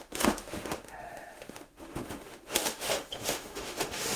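A large plastic blister tray being pulled out of a cardboard box: a run of clicks, crinkles and scrapes, with a longer rustling scrape near the end.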